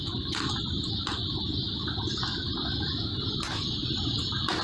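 Chunks of meat frying in a steel pan over a wood-fired rocket stove: a steady high hiss with about four sharp pops spread through.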